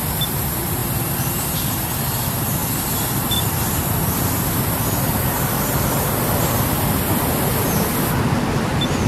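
Steady outdoor background noise with a low rumble and a high hiss; the hiss cuts off about seven and a half seconds in.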